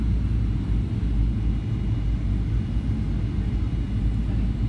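Inside a jet airliner's cabin on final approach: the steady low rumble of the engines and the air rushing past the fuselage.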